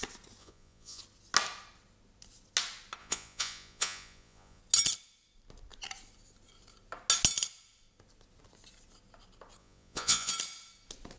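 Apple Card packaging and the titanium card handled on a glass tabletop: scattered taps, light clinks and scrapes, with a few louder knocks.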